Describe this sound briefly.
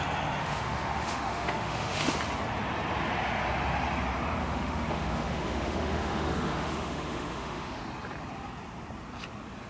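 Plastic trash bags rustling and crinkling as they are handled.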